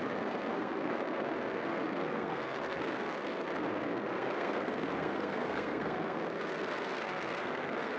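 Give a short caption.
Steady rushing noise of wind and the moving boat, even and unbroken throughout.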